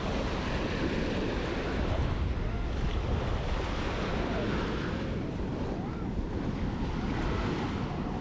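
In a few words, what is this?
ocean waves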